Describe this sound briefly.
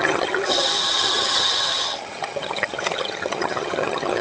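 A scuba diver's regulator breathing, heard underwater.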